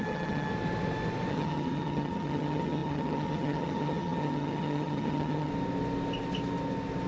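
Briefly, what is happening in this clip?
1994 TMC RTS transit bus under way, heard from inside the passenger cabin.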